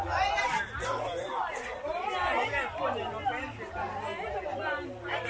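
Market crowd chatter: many voices talking at once, close and overlapping, with no single clear speaker.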